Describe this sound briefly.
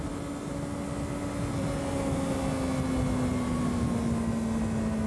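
Motorcycle engines heard from on board while riding. The pitch climbs under acceleration and drops in steps at each gear change, with wind hiss in some stretches.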